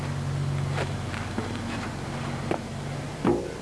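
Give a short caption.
A steady low machine hum runs throughout, under about half a dozen scattered knocks and footfalls on steel as someone climbs up onto a rusted blast drill's deck.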